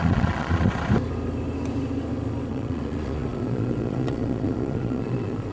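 A few low thumps in the first second, then an engine running steadily at an even idle.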